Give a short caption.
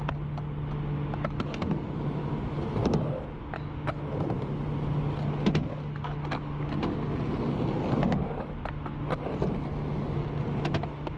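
Skateboard wheels rolling on concrete, with repeated clacks and scrapes as the board hits and slides along a skatepark ledge in frontside noseslide attempts.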